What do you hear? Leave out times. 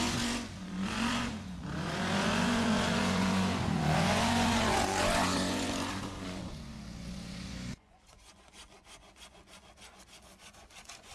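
Air-cooled Volkswagen engines of off-road Baja Bugs and buggies revving up and down in several short runs.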